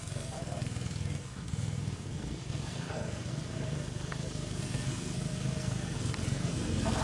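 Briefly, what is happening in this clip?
Small petrol engines of a go-kart and a youth ATV running.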